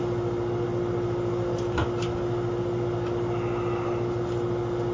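Steady mechanical hum with a constant tone, with a couple of faint clicks about one and a half seconds in as the wires are handled.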